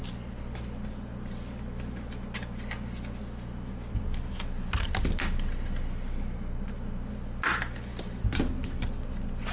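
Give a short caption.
Foil trading-card pack wrapper being torn open and crinkled.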